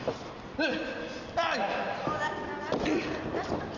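Wrestlers' bodies hitting the ring: several sharp thuds and slams on the ring, the loudest about one and a half seconds in, under steady shouting voices.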